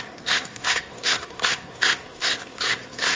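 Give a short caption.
Hand-twisted salt and pepper mills grinding.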